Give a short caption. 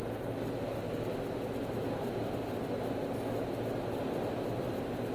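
Steady road and engine noise of a car cruising on a freeway, heard inside the cabin.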